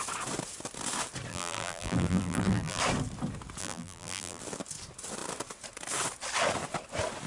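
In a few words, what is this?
shovel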